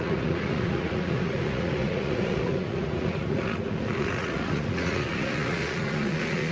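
Many racing ATV (quad) engines running at once, one row of quads accelerating off the start line in a dense, steady drone of engines.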